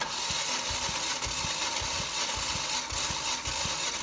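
Starter motor cranking a Volvo 2.4-litre B5244S inline five-cylinder petrol engine for a compression test on cylinder five. It starts abruptly just after the beginning and turns over steadily with a rhythmic pulse about four times a second as each cylinder comes up on compression.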